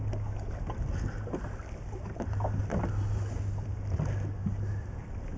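Knocks and clicks of a fish being handled and unhooked in a landing net on a small inflatable boat, over a steady rush of wind and sea and a low hum that comes and goes.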